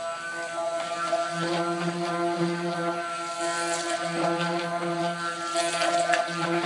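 Handheld stick blender motor running steadily with a humming whine, mixing soap batter of oils and lye water.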